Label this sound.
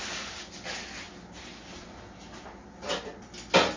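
knocks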